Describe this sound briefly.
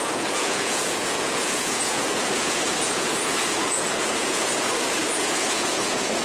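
CSX freight train cars (tank cars and hoppers) rolling past close below: a loud, steady noise of steel wheels on rail, with clickety-clack.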